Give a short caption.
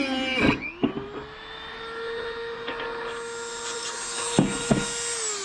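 Small high-speed power tool motor, a rotary tool.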